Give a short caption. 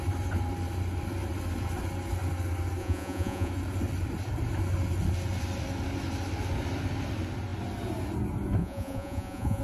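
An XCMG XE215C crawler excavator's engine running under load as it digs and swings wet clay.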